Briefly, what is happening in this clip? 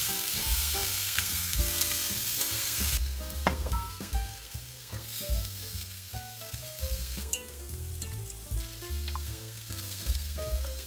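Pork sizzling as it browns in a stainless steel pan, with tongs clicking against the metal as the pieces are turned.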